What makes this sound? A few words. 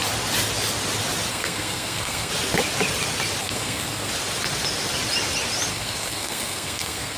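bamboo pieces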